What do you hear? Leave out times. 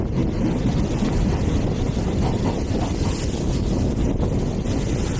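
Steady rush of wind buffeting the microphone over the running noise of a moving passenger train, filmed from the side of a coach.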